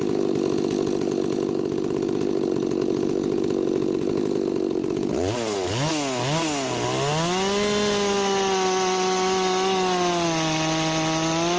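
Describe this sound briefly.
Farmertec Holzfforma G660 two-stroke chainsaw running.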